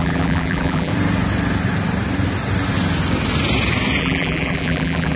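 Steady rumble of city traffic rising from the streets below, with a brief hiss of a passing vehicle about halfway through.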